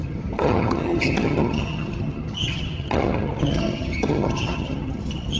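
Tennis rally on a hard court: the ball is struck by rackets and bounces, about four sharp pops spaced irregularly a second or so apart.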